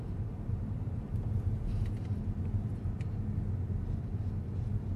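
Steady low rumble of a car's engine and tyres, heard from inside the cabin while the car drives.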